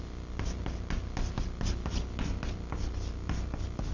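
Chalk on a chalkboard, writing Chinese characters: faint, short taps and scrapes in an uneven run of about three or four a second.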